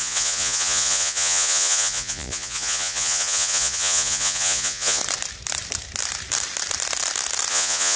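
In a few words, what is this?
firework fountain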